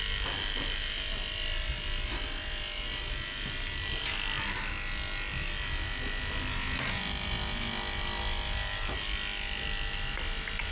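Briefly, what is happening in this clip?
Corded electric pet clippers running with a steady hum while shaving a large mat out of a long-haired cat's coat.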